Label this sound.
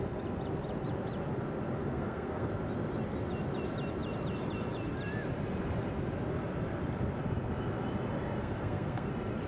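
ambient noise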